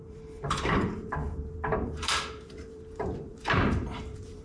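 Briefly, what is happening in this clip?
A steel front coil spring clunks and scrapes against the lower control arm of a 1968 Chevrolet C20 as it is worked into its seat. There are about six separate knocks.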